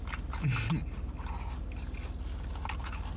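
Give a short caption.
Close-up eating sounds: chewing and small lip smacks and clicks while working on grilled chicken.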